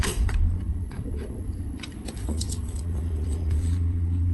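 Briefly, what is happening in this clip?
Clicks and taps of a small screwdriver pushing drilled-out retaining pins through the back of a chrome plastic bowtie emblem.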